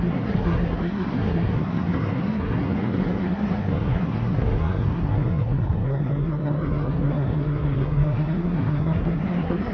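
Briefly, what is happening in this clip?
Snowmobile engine running while riding the trail.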